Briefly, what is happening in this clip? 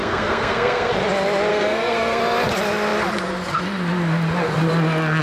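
Hill-climb race car engines at full throttle, revs climbing and falling again and again through gear changes.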